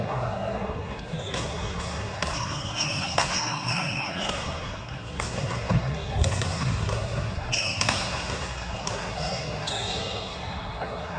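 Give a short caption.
Badminton rally: rackets striking the shuttlecock in repeated sharp cracks, with brief high-pitched squeaks from shoes on the wooden court, echoing in a large hall.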